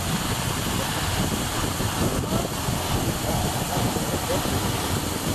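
Water jetting under pressure from a fire hydrant through a gauged test nozzle, a loud, steady rushing spray during a hydrant flow test.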